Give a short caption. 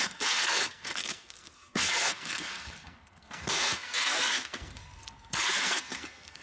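Clear packing tape being pulled off a handheld tape gun and wrapped around a cardboard bundle.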